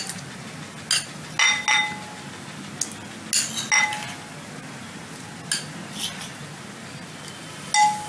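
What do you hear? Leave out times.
Metal spoon clinking against glass bowls while chopped apple is spooned in. There are about ten sharp, separate taps, a few of them ringing briefly.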